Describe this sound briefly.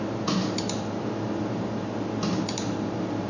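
Computer mouse button clicks, about a dozen scattered irregularly, several as quick press-and-release pairs, over a faint steady hum.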